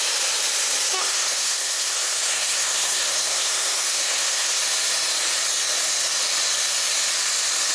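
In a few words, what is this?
steam locomotive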